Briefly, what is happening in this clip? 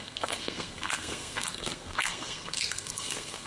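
A person chewing and biting food close to the microphone.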